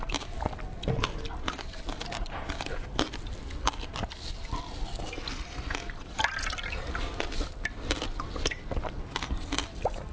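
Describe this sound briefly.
Close-miked wet mouth sounds from eating a soft, clear jelly coated in passion fruit pulp: slurping, sucking and squelching, with many quick wet clicks and smacks.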